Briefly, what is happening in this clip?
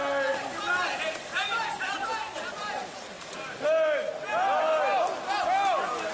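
Spectators shouting and calling out over one another during a water polo game, with players splashing in the pool.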